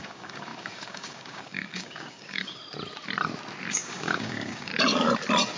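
Pigs grunting and snuffling as they root and feed on greens, in short scattered sounds, with a louder burst about four and a half seconds in.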